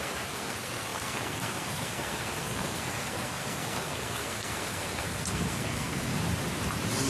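Steady rain, an even hiss with a few faint drops ticking, and a brief louder rush near the end.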